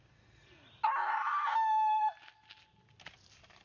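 One loud, harsh cry about a second long, starting rough and ending on a held steady note that cuts off sharply.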